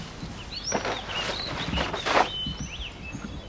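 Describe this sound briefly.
Small birds chirping.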